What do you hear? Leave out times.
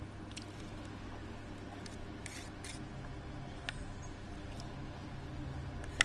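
A metal teaspoon scraping and clicking against a plastic pudding cup while scooping.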